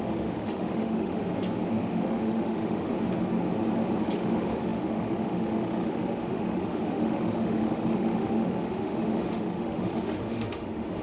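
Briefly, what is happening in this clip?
Tram running along its track, a steady rumble of wheels and running gear with brief sharp clicks scattered through it.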